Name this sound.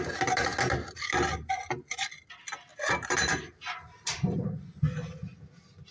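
hand rubbing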